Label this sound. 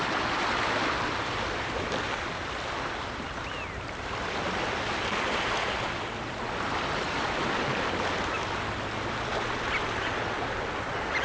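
sea waves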